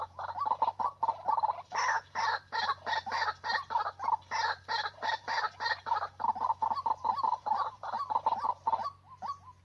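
White-breasted waterhen (ruak-ruak) calling as a trapping lure: a rapid, unbroken run of harsh clucking notes, about five a second, with a short break a little past halfway through.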